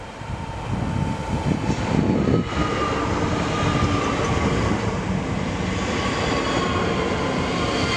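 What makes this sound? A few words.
electric train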